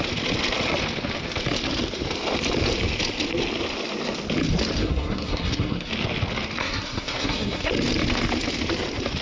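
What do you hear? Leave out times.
Mountain bike descending a dry, rocky dirt trail: knobby tyres crunching over loose dirt and stones while the bike rattles.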